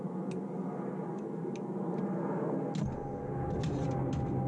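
Small metallic clicks and taps from a screwdriver working on a 2002 Yamaha Grizzly's carburetor and its small parts, half a dozen in all, the sharpest about three seconds in. A steady hum with a constant tone runs underneath.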